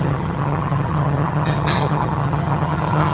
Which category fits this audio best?
Soundscapes > Indoors